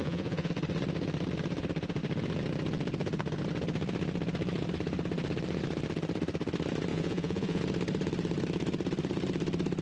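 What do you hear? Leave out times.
Sport ATV engine idling steadily, with a fast, even beat.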